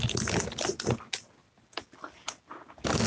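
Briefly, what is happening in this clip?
A plastic chip bag crinkling as it is pulled open and handled.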